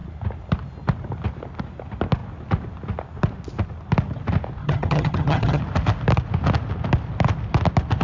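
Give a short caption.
Aerial fireworks display going off across an open field.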